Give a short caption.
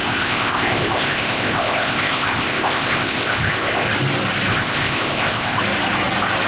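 Hot oil in a deep fryer sizzling and crackling steadily as duck wings fry, with a few sharper pops, over a low steady hum.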